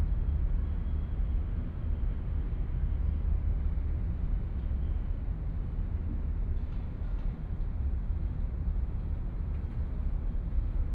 Taipei, Taiwan - In the track below
In the track below, By the sound of trains, Traffic Sound, Binaural recordings, Zoom H4n+ Soundman OKM II
20 January, 17:44